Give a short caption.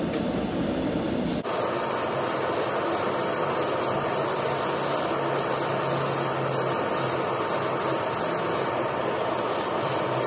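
A steady rushing noise.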